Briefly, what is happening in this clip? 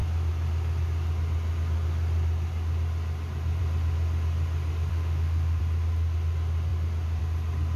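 Steady, loud low drone of running engine-room machinery aboard a ship, heard from inside a cylinder liner of a Sulzer 6RTA62 main engine that is itself stopped for a piston overhaul.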